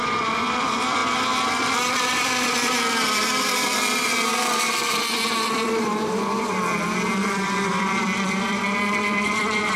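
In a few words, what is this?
RC boat engine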